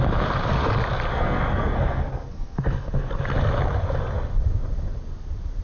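Underwater camera housing moving through the water: a constant low rumble of water against the housing, with two stretches of rushing hiss and a few sharp knocks as it brushes through rockweed fronds.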